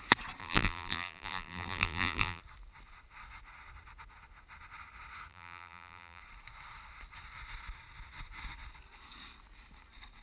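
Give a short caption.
Knocks and thuds of people moving and landing on a wooden gym floor and exercise mats, picked up by a camera resting on that floor.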